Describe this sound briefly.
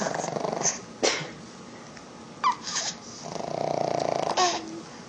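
Snoring in the background.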